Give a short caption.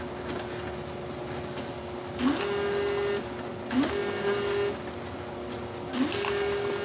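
Automatic jar-labeling machine running: a steady hum from the conveyor, with a short whirring burst as each jar is labeled.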